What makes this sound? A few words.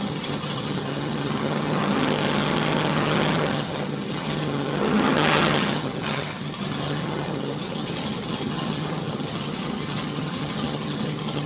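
race car engine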